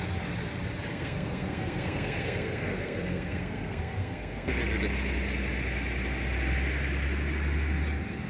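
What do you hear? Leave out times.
Road traffic on a busy street: cars and motorcycles passing with engines running.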